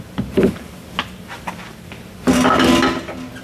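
Espresso gear being handled on a countertop: a couple of light knocks and a click, then a louder metallic clatter about two and a half seconds in that lasts under a second.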